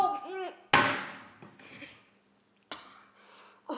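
A boy's high-pitched wordless whine, his reaction to extremely sour candy, breaks off a little under a second in. It is followed by a sudden sharp cough that fades away, and a softer breathy burst near the end.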